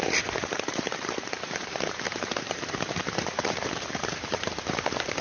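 Steady rain falling, many individual drops ticking close by.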